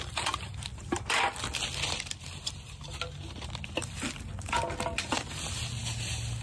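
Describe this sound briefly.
Aluminum cans clinking and clattering as they are picked from litter and dropped into a cardboard box of cans, with plastic litter and dry leaves crinkling and crunching underfoot, in irregular bursts.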